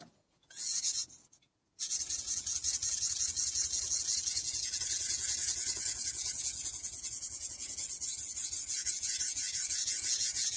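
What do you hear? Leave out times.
Steel blade of a Kai Shun Gold chef knife scraping back and forth on the wet, coarse 300-grit side of a Kai combination whetstone, in fast, even sharpening strokes.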